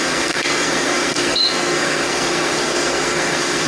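Steady faint hiss and hum of a MacBook Pro Retina running hot under a full load, its cooling fans spinning. Two light clicks and a brief high beep within the first two seconds come from an infrared thermometer being triggered as it is aimed at the laptop's underside.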